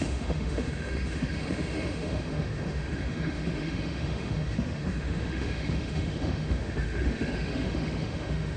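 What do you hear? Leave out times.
Union Pacific manifest freight train's covered hoppers and tank cars rolling past close by: a steady, heavy rumble of steel wheels on rail.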